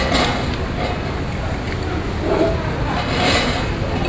Ln., Huatan St., Huatan Township - Mutton shop
in the traditional market, Mutton shop
Changhua County, Taiwan, 18 March 2017, ~11:00